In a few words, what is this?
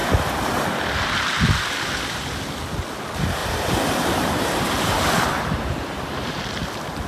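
waves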